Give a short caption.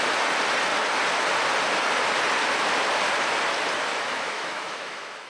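Steady, even rushing of flowing water.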